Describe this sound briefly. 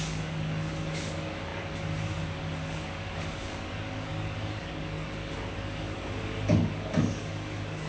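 Long-handled cobweb brush knocking against the wall and cupboard while dusting high up.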